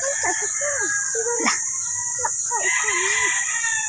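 Chickens calling, with a rooster crowing: many short rising-and-falling calls in quick succession. A steady high insect drone runs underneath.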